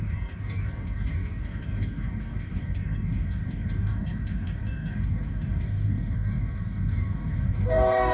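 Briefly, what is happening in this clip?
Railroad grade-crossing bell ringing rapidly over a low rumble.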